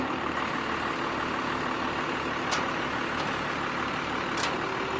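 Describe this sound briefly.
Cummins 5.9-litre straight-six diesel of a 1997 Dodge Ram 3500 idling steadily.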